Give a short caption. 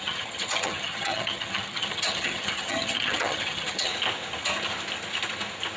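Heavy rain and hail coming down, a dense rushing hiss full of sharp clicking hits.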